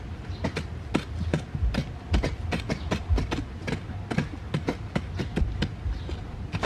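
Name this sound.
digging tool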